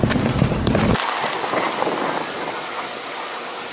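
Footsteps crunching through snow, about three steps a second, that fade to faint after the first second as the walker moves away.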